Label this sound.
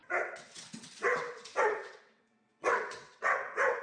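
dog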